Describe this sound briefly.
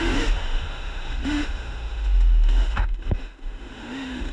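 Dirt bike engine revving up and dropping back again and again as it is ridden along a rough trail, with a few sharp clunks and wind rumble on the microphone.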